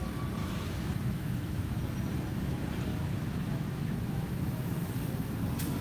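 Steady low rumble of passing road traffic, with one sharp click near the end.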